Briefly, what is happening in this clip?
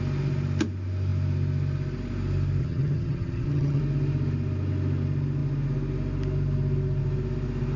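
Ingersoll Rand 7/20 towable diesel air compressors running at a steady speed, with a slow, even pulsing in their low drone.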